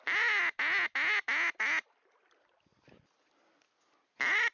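Duck-style quacking: five loud quacks in a quick, even run, each falling in pitch, then two more near the end.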